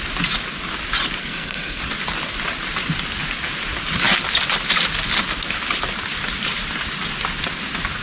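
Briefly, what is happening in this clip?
Plastic wrap crinkling and rustling in short, scattered crackles as it is handled on a hammock-style bed frame.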